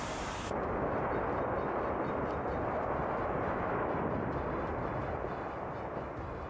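Explosive volcanic eruption venting ash and glowing fragments: a continuous low, rushing rumble that grows louder and more muffled about a second in.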